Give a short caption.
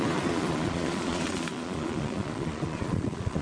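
Ocean surf washing steadily onto a sand beach, with wind buffeting the microphone.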